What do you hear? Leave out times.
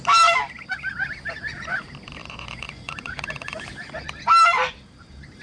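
Poultry calling.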